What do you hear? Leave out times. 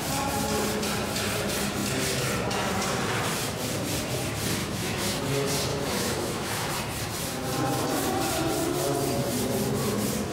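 Chalkboard being wiped clean with a board duster: repeated rubbing strokes of the eraser across the chalk-covered board.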